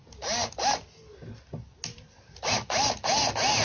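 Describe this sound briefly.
Cordless drill boring a pilot hole into softwood timber in short stop-start bursts.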